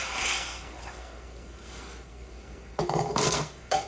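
Dry roasted fried gram poured from a pan into a stainless steel bowl: a loud rattling rush of grains on the steel that fades away within the first second. A few brief clatters follow about three to four seconds in.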